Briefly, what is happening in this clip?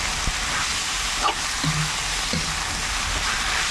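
Small pieces of pork frying in hot oil with sautéed garlic, ginger and onion: a steady sizzle, with occasional sharp clicks as the pan is stirred.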